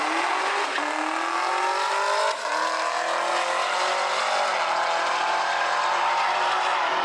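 Drag cars at full throttle accelerating away down the strip after the launch, the engine pitch climbing and then dropping back at gear changes about a half, two and a half and four and a half seconds in.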